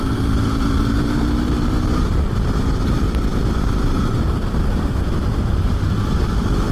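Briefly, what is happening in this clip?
KTM RC sport bike riding at highway speed, its engine running under heavy wind noise on the rider-mounted microphone.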